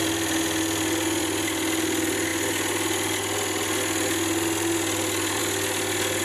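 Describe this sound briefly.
Sieg C3 mini metal lathe running, its motor humming steadily while a high-speed steel tool cuts a hardwood blank.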